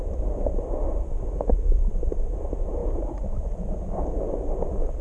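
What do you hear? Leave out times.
Muffled underwater rumble and water noise heard through a submerged camera's housing, with scattered short clicks and crackles and a faint steady high whine.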